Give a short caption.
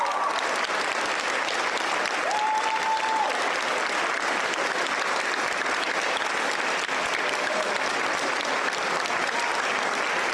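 Audience applauding steadily for a long time.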